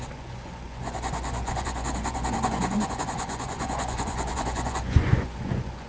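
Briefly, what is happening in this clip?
Coloured pencil shading on drawing-pad paper: a fast, even scratch of back-and-forth strokes.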